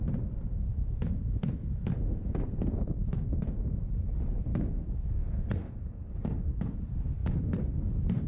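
Fireworks salute: an irregular run of sharp bangs, about two a second, over a steady low rumble. The sharpest crack comes about five and a half seconds in.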